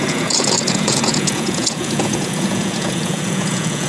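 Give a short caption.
Steady low motor drone heard underwater.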